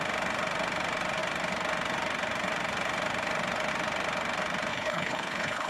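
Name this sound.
projector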